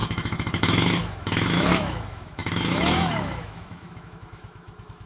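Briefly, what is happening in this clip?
Motorcycle engine idling with an even rapid pulse.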